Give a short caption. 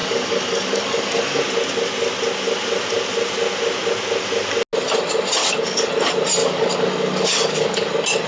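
A steady workshop machine hum with a fast, even pulse.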